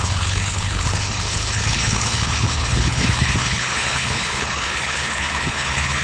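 YTO tractor's diesel engine running steadily under load as it pulls a multi-tine cultivator through tilled soil, with a slight drop in level about three and a half seconds in.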